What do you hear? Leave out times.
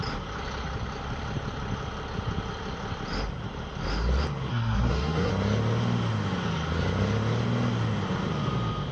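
A GMC medium-duty cab-and-chassis truck's engine running.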